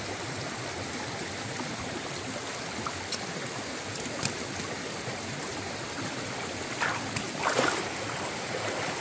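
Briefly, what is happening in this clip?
Shallow stream running steadily over rocks. A few short splashes and knocks from hands working in the water among the stones.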